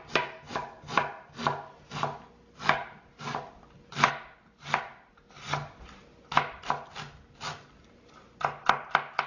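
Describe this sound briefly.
Chef's knife chopping a red onion on a plastic cutting board.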